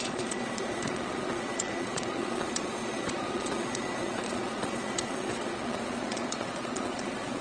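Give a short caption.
Automatic TIG welding machine welding a stainless steel tube-to-tube joint: a steady hiss and hum with a thin high tone, broken by scattered sharp clicks.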